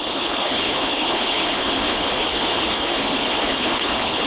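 A steady, hissing rush of breath blown into the mouthpiece of a BACtrack Mobile breathalyzer during a breath test. One sharp click comes about four seconds in: the device's air pump drawing the breath sample across the sensor, a click that is normal during the test.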